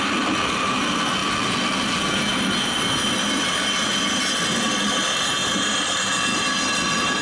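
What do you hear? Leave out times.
Car of the Lynton & Lynmouth water-powered cliff railway running along its steep track: steady rumble of steel wheels on the rails, with several high squealing tones that drift slightly in pitch.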